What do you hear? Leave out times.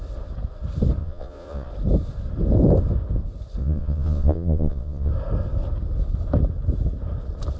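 Wind buffeting the microphone: a loud low rumble that swells and drops in irregular gusts, with faint rustles of dry grass as the wearer walks.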